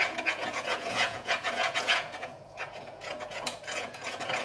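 A spoon stirring and scraping thick flour-and-water dough in a pan, in quick, rough, repeated strokes, the dough thickening and sticking to the spoon as it heats.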